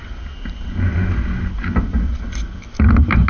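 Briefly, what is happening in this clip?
Climber's rope descent rig working against a pruned cedar trunk.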